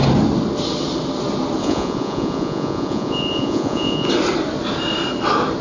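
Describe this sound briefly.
Steady hum inside the cabin of a Class 450 electric train standing at a platform.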